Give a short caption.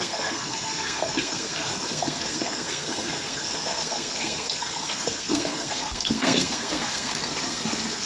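Batter cakes sizzling in hot oil in a wok, with a low steady hum underneath.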